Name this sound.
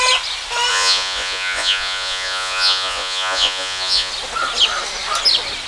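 chickens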